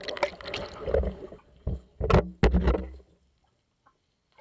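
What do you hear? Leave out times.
Pool water splashing, sloshing and bubbling against a GoPro camera as it is dunked and moved underwater, with sharp knocks and bumps, in irregular bursts and short quiet gaps.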